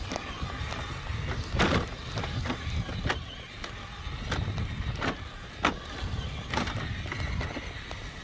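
Element RC Enduro Knightrunner 1/10-scale electric crawler driving over bare rock: a steady rough running noise with irregular sharp clicks and knocks as its tires and chassis meet the stone, the loudest knock about one and a half seconds in.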